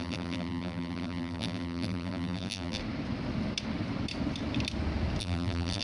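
Hollow plastic dominoes clicking and clattering against each other and the plastic loading tray of a toy domino train as they are handled and slotted in: about a dozen sharp, light clicks at irregular intervals.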